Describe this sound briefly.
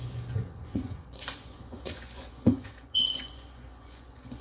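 Hands working a crumbly sugar, flour and shortening paste in a plastic mixing bowl, with a few sharp knocks and taps against the bowl.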